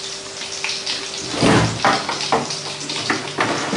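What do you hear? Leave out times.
Plastic food tubs and a kitchen knife being handled and set down on a tiled floor.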